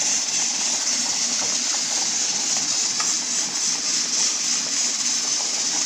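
Steady hissing and bubbling from a steel roasting pan of chicken breasts simmering in broth over a gas burner, with a couple of faint clinks from a spoon.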